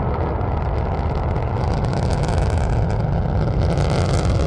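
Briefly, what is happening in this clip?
Rocket motor at liftoff and climb-out.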